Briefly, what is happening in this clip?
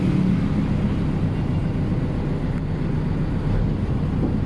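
Engine and road noise of an open-sided shuttle tram driving along, heard from a passenger bench on board: a steady low hum with a haze of rumble and wind.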